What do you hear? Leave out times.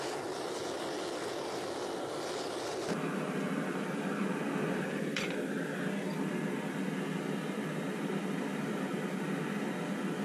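Metal-melting furnace running with a steady rushing noise while aluminium melts in its crucible.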